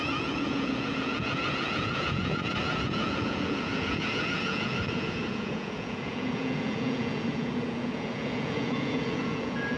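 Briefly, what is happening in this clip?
Thameslink Class 700/1 electric multiple unit running alongside the platform: steady wheel-and-rail rumble with a faint whine from its traction equipment.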